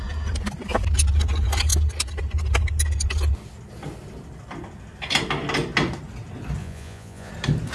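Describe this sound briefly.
Hand tools knocking and scraping on cast-iron pump and pipe fittings in irregular, separate strokes.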